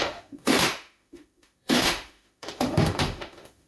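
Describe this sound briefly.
Pneumatic upholstery staple gun firing staples through velvet into a wooden chair frame: a string of sharp shots at uneven intervals, some in quick pairs.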